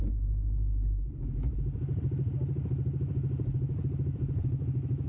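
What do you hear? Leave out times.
ATV engine running.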